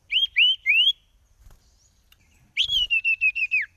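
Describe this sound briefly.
Common iora singing.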